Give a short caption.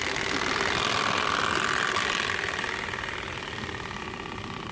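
Turbospoke V2.0 bicycle exhaust: plastic cards flicking against the spokes inside a plastic exhaust housing, making a rattling, motorbike-like buzz.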